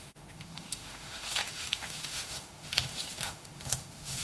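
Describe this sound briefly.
Wooden spoon stirring flour and warm water into a wet, sticky dough in a ceramic bowl.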